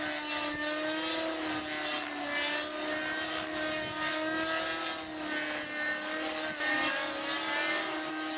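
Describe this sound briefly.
Two-stroke glow (nitro) engine of a 50-size Compass 3D Plus RC helicopter running at high revs in flight, its whine wavering up and down in pitch as the helicopter is thrown through aerobatic manoeuvres.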